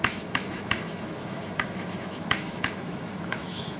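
Chalk writing on a chalkboard: a string of short, irregular taps and clicks as letters are written, with a brief scratchy stroke near the end.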